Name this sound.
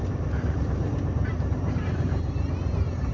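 truck engine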